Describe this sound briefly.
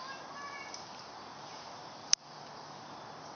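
Outdoor woodland ambience: a steady background hiss.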